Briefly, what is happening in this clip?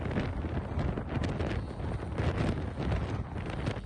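Storm wind buffeting the microphone: a loud, gusty rush of noise that keeps swelling and easing.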